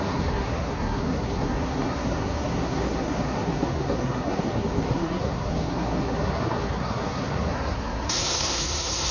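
Transport for Wales Class 158 diesel multiple unit running along the platform, a steady rumble of engine and wheels. Near the end, a sudden loud hiss of released air, a little over a second long, from the train's air brakes.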